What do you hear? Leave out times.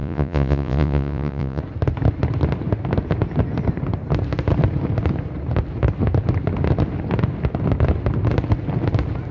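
Large aerial fireworks display.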